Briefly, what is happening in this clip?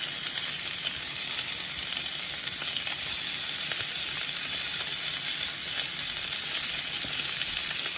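Raw lamb chunks sizzling as they are laid one by one into hot canola oil in a stainless steel pan. After a few soft knocks.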